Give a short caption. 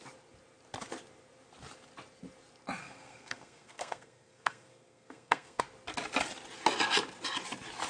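Cardboard gift-set packaging being handled and pulled apart.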